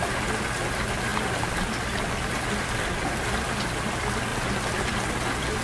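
Steady running-water sound, an even wash with faint scattered drip-like ticks, used as a masking background track.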